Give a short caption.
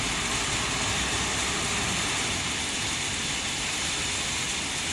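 A wheel loader's diesel engine runs steadily amid the drone of heavy machinery.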